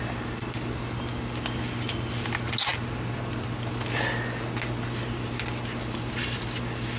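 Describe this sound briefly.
Light scattered clicks and metal clinks of hand wrenches on a brake caliper as the slider-pin bolt is worked loose.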